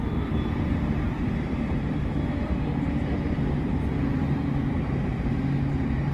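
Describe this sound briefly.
Running noise inside the motor car of a JR E531 series electric train slowing from about 120 to 90 km/h: steady wheel-on-rail rumble with motor and gear tones that fall in pitch as the train slows.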